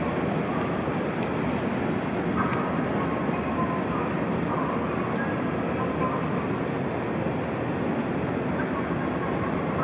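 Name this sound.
station ambience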